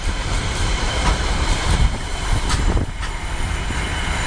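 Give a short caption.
Freight train of container flatcars rolling past, wheels clicking over rail joints with a steady rumble.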